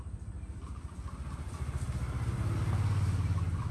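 A small engine passing by: a low drone with a fast, even pulse that grows louder to a peak about three seconds in, then starts to fade.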